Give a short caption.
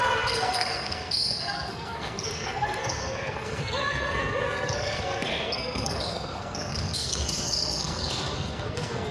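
Basketball bouncing on a hardwood court in a large indoor hall, with players' voices calling out. Short high squeaks come throughout, from shoes on the floor.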